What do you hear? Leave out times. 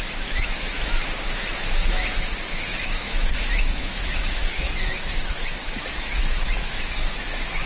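Outdoor ambience.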